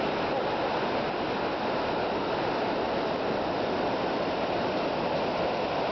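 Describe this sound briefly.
Waterfall's steady, heavy rush of falling water churning into its plunge pool.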